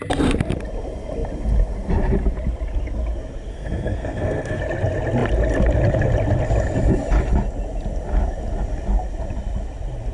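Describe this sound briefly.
Muffled underwater rumble and gurgling picked up by a camera in its waterproof housing, with the swelling and fading bubble noise of a scuba diver breathing through a regulator.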